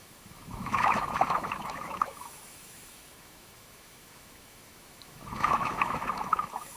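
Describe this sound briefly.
Scuba diver breathing through a regulator underwater.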